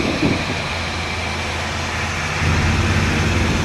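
Steady low hum of an idling car engine, getting louder about two and a half seconds in.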